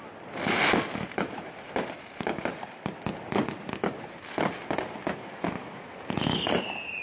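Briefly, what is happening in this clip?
Fireworks going off in quick succession: many sharp bangs and crackles.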